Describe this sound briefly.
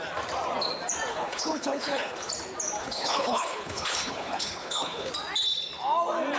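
Basketball being dribbled on a hardwood gym floor, with many short, high sneaker squeaks from players moving on the court, and players and spectators calling out, all echoing in the gym.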